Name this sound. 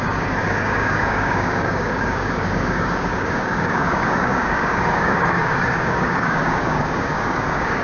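engine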